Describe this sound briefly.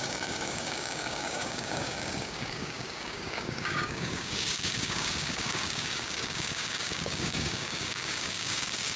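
Beef burger patty sizzling on a hot stone slab over a wood fire, with the fire crackling.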